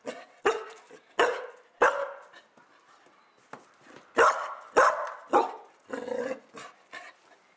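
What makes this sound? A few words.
dog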